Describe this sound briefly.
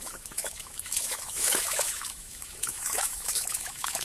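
Pigs wallowing and rooting in wet mud: irregular squelches, splats and sloshing, mixed with the pigs' own noises.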